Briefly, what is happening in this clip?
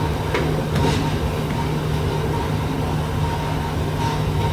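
Plastic push-type retaining clips on a car's plastic engine-bay cover being worked loose with a clip removal tool.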